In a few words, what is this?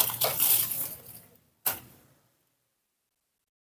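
rustling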